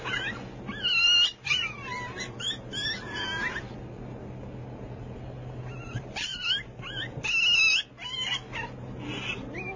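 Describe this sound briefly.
A litter of young puppies whimpering and yipping in short, high-pitched, wavering cries. The cries come in clusters with quieter gaps between them, over a steady low hum.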